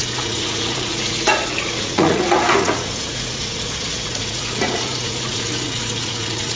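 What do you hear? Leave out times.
Hot cooking oil streaming from a fryer-filter machine's wand and splashing into an emptied steel fryer pot to rinse it, a steady splashing over a low hum from the machine's pump motor. A few short knocks from metal on the steel tank are scattered through it.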